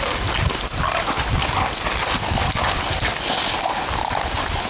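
Footsteps crunching in snow, a quick irregular run of soft crunches.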